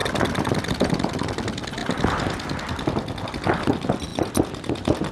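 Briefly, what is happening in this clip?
Paintball markers firing in rapid strings of sharp pops.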